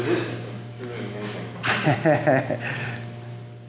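Indistinct men's speech in two short stretches, over a steady low hum.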